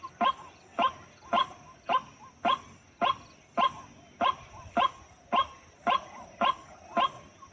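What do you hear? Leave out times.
White-breasted waterhen (dahuk) calling.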